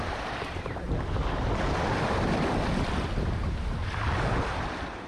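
Wind blowing hard across the microphone over lake water washing and splashing around a sail-powered kayak, rising and falling in gusts. It cuts off abruptly near the end.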